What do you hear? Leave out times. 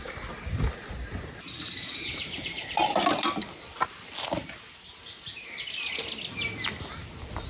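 Insects buzzing steadily outdoors while oil trickles from a small steel cup onto a large whole fish in a wire-mesh grill basket.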